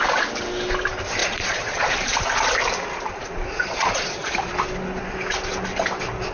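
Dogs splashing and sloshing about in shallow water: faint, with scattered small splashes and drips.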